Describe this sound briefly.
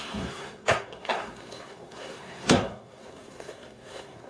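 Ribbon bow loops and deco mesh rustling and crinkling as they are pulled and fluffed by hand.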